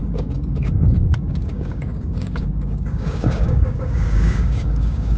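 A few faint clicks as the plastic wiring connector is pushed onto a BMW E46 coolant level sensor, over a steady low rumble.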